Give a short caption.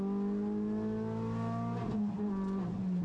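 Renault Clio rally car's engine heard from inside the cabin at full stage pace. The revs climb through the gears with quick drops at each upshift, and fall back repeatedly for lifts and downshifts before rising again.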